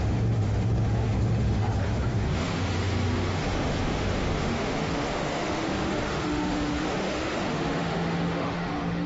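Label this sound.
race car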